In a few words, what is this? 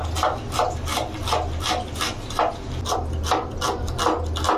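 knife chopping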